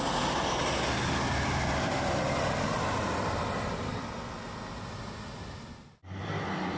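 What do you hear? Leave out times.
Semi-truck diesel engine pulling through an intersection.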